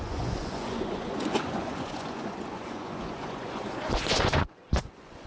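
Sea surf washing against the shore, with wind on the microphone. A brief louder rush comes about four seconds in, then the sound drops off sharply.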